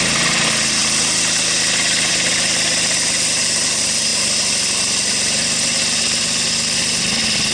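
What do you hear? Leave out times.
Homemade portable sawmill with a Honda GX270 petrol engine driving a carbide-tipped circular blade, running under load as the blade rips a board from a log with a steady hiss of cutting.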